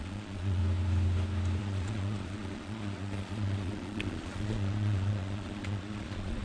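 Steady low mechanical hum, with a few faint short clicks about four and six seconds in.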